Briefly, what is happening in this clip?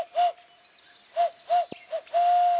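Barred owl hoot imitated by blowing into cupped hands.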